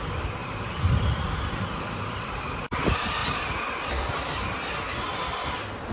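Scale RC crawler's small electric motor and gearbox whirring under load while climbing, with a few bumps and knocks. The sound breaks off and resumes abruptly about two and a half seconds in.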